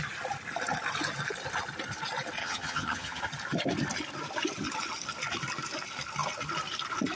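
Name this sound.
pouring water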